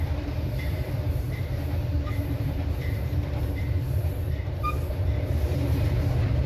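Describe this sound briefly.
GE Dash 8-32BWH diesel locomotive's 12-cylinder prime mover running steadily, heard from right behind the engine, over the rumble of wheels on rail and a regular light ticking.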